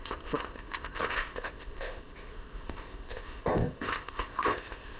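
Handling of a cardboard product box and a paper slip: scattered clicks, taps and light rustles, with a few sharper knocks in the second half.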